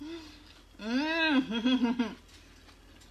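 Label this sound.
human voice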